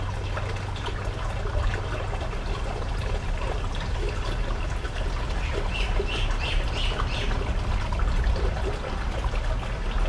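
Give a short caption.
Outdoor background of a steady low hum and faint hiss.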